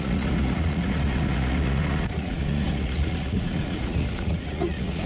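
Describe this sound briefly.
Open safari vehicle's engine running steadily as it drives along a dirt bush track.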